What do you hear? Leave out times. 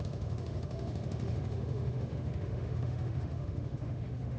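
Road traffic on the street, with wind rumbling on the microphone.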